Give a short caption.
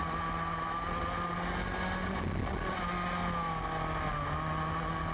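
Rotax Minimax kart's 125 cc two-stroke engine racing flat out, heard onboard, its pitch falling and rising as it brakes and accelerates through the corners.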